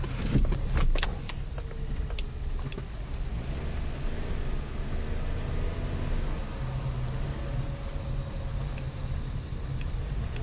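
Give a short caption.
Car engine and road noise heard from inside the cabin while driving, a steady low rumble with the engine note rising and falling gently.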